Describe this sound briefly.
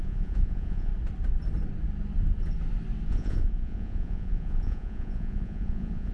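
A London bus's engine drone heard from on board.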